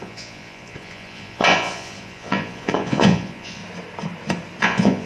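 Prestige aluminium pressure cooker lid being handled and fitted on the cooker: metal clanks and clinks. One sharp clank with a short ring comes about one and a half seconds in, followed by a string of smaller knocks and rattles.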